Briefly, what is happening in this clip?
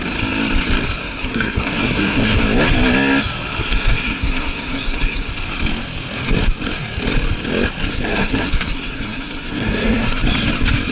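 KTM EXC enduro motorcycle engine ridden hard off-road, its revs rising and falling again and again, with frequent knocks and clatter from the bike over rough ground.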